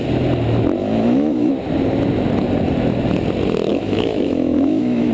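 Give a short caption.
Honda CRF450's single-cylinder four-stroke engine at race speed, heard on board, revving up and easing off again and again through the track.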